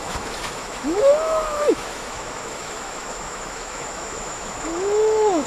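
Steady high-pitched insect drone over the rush of a river, with two brief wordless voice sounds, each rising then falling: one about half a second in and one near the end.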